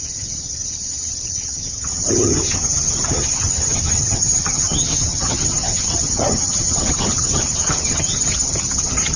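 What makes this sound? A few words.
insects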